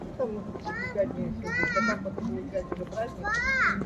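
Young children's high-pitched shouts and squeals while playing. There are short calls about a second in and at two seconds, then a louder, longer squeal near the end.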